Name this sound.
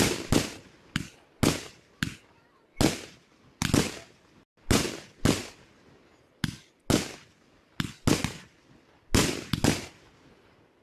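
fireworks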